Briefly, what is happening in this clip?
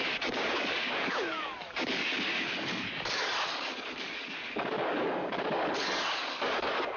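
Dense gunfire on a war-drama soundtrack: rapid rifle shots following one another with hardly a pause.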